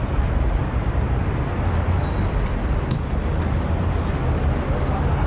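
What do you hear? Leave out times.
Open-air ambience at a football pitch during play.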